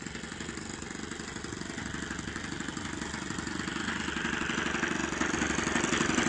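Saito four-stroke model aircraft engine running on the ground with its propeller spinning: a rapid, steady pulsing that grows gradually louder.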